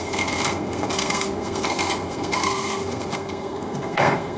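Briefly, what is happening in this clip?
Small kitchen knife paring the skin off apples: a run of soft, irregular scraping cuts as the blade works round the fruit.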